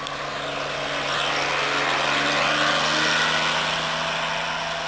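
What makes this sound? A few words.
motor carriage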